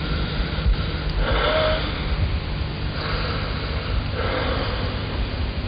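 A dying man breathing heavily, three slow, noisy breaths.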